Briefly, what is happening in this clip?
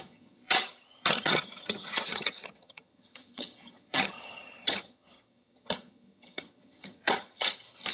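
A phone being smashed against a tabletop by hand: a string of sharp knocks and cracks at irregular intervals, some coming in quick clusters.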